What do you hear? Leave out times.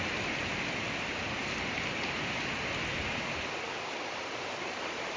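Steady rushing hiss of wind through the trees.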